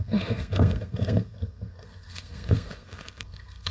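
Fingers digging pink cloud slime out of its jar: soft, irregular sticky tearing and crackling, with the sharpest snap about a second in.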